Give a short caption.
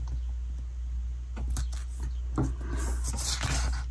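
Washi tape being pressed and smoothed onto a paper planner page by hand: faint paper rustling and a few light taps.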